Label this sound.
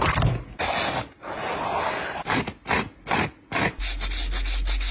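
shoe disassembly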